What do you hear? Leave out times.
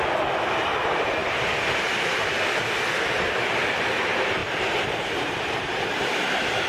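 Container wagons of a freight train rolling past at speed close by: a loud, steady rush of wheel and rail noise.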